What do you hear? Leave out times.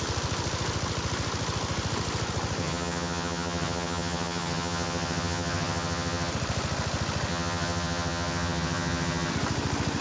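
An engine running steadily at a constant speed, a low hum that does not change.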